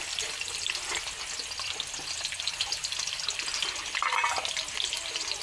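Sliced onions sizzling and crackling in hot coconut oil in a pan, just after being tipped in. Two brief, louder clatters stand out, one a little past the middle and one near the end.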